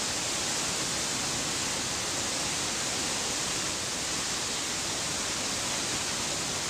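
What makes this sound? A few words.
water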